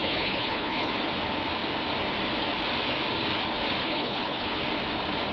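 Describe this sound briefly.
SATAjet 4000 paint spray gun hissing steadily as compressed air atomises the paint, with a steady rush of booth air beneath.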